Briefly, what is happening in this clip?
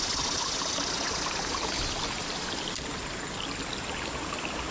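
Creek water flowing steadily.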